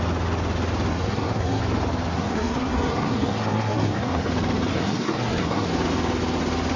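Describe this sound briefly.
Helicopter engine and rotors running, heard from aboard.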